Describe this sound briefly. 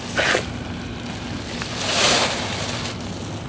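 Broom sweeping burnt clothing debris on concrete into a plastic garbage bag: a few rustling, scraping swishes.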